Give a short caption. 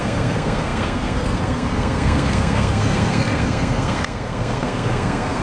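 Street traffic: cars running and passing.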